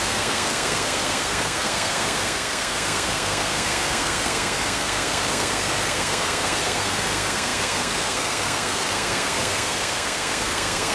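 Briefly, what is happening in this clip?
Loud, steady hiss of radio static from an analog FPV video receiver's audio channel, with a faint low hum underneath.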